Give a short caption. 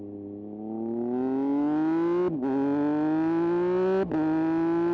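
Triumph Speed Triple 1050 RS three-cylinder engine through a Mivv exhaust with the dB killer removed, pulling hard as the revs climb. Three quick upshifts each give a brief cut in the sound and a drop in pitch, as with a quickshifter.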